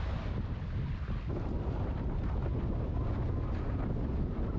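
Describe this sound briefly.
Heavy wind buffeting the microphone over the rush and hiss of water under a Patrik F-Race windsurf board planing fast across chop, with many small slaps and spray hits from the hull.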